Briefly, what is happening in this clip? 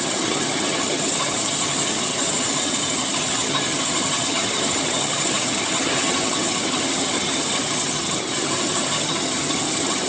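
Grinding wheel grinding a thermal-sprayed Monel coating on a turning shaft under flood coolant.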